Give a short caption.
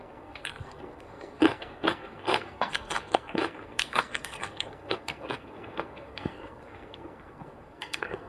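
Close-miked eating sounds: wet chewing with scattered sharp clicks.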